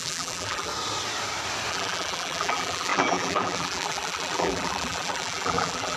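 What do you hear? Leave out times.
Oxy-acetylene cutting torch hissing steadily as its oxygen jet cuts through steel plate.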